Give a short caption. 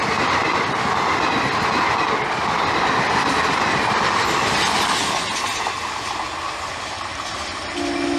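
WDM-3A diesel locomotive, with its ALCO 16-cylinder engine, approaching at speed with its engine loud.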